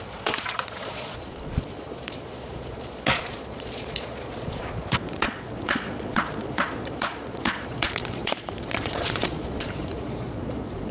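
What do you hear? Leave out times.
Axe chopping into a fallen pine branch.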